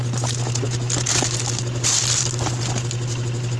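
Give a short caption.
Plastic packaging and bubble wrap crinkling and rustling as they are handled, with scattered clicks and short louder crinkles.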